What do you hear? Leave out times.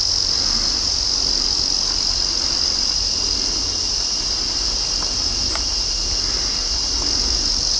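Insect chorus.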